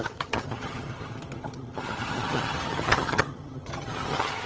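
Light, uneven crackling from an aluminium foil roasting pan holding a just-roasted honey-glazed chicken breast, with scattered sharp clicks and two brief lulls.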